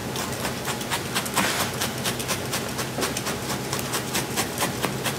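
Multi-needle felting tool stabbing repeatedly through wool into a felting pad: faint soft pokes, about three to four a second, starting about half a second in.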